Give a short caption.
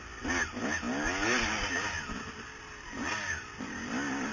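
2000 Yamaha YZ250 single-cylinder two-stroke dirt bike engine revving hard as it is ridden on a dirt trail, its pitch rising and falling again and again.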